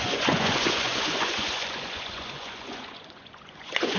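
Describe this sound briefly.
Water splashing and surging in the shallows as a hooked shark thrashes at the water's edge, in two loud bursts.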